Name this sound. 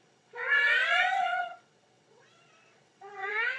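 cat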